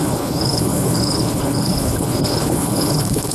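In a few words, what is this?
insect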